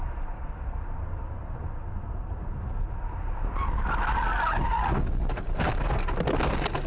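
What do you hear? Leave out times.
Road noise inside a moving car.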